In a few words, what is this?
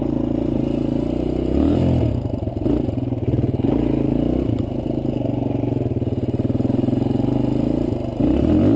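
dirt bike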